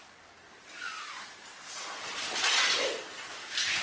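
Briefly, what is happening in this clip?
Handling sounds of iaido practice with Japanese swords: a series of short, separate swishes and rustles as blades are swung and keikogi and hakama move, with light metallic clinks from the sword fittings.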